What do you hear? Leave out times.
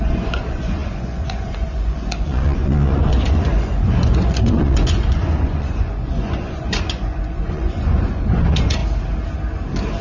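Hand tools working on a gold-plated iron frame: scattered small metallic clicks and taps in little clusters as a screwdriver drives a screw with pliers holding it, with handling knocks.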